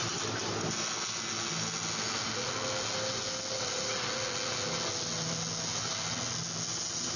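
MIG welding arc crackling and hissing steadily as exhaust tips are welded onto the exhaust pipe.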